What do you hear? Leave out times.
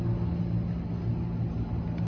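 The 6.8-litre V10 petrol engine of a 1999 Ford F-350 Super Duty idling steadily, a low even hum with no revving.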